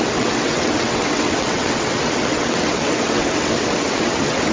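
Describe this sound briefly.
Heavy rain falling steadily, an even, unbroken hiss of dense drops.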